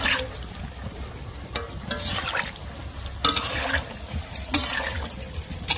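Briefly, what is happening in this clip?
Arisa pitha (rice-flour cakes) deep-frying in oil in a large wok, with bursts of sizzling and sharp clinks as a wooden stick stirs and turns them in the hot oil.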